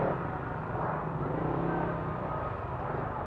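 Motor scooter engine running steadily at low speed, with street traffic noise around it.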